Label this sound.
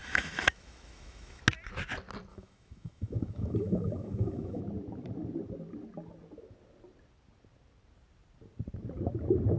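underwater water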